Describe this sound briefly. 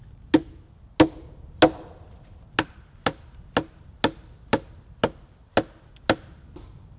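Hammer blows driving wooden pegs into a split-log plank.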